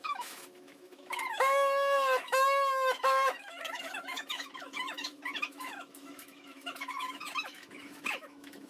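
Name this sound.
animal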